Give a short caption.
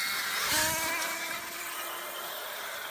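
Radio-controlled off-road car driving hard on dirt. Its small motor revs up and down in several pulls.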